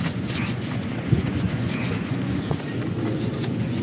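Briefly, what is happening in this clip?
Paper towel being rubbed over a car's kidney grille slats and chrome surround.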